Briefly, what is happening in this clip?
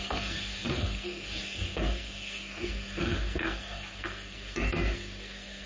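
Meat and onions with freshly added grated tomato frying in a stainless steel pot with a faint sizzle, while a wooden spoon stirs and knocks sharply against the pot several times at irregular intervals.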